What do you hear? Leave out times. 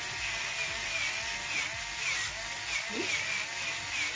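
Electric nail drill running.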